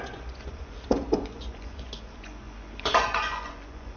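Stainless steel plates and bowls clinking and knocking on the table during a meal eaten by hand: two sharp knocks about a second in, and a louder ringing clink about three seconds in.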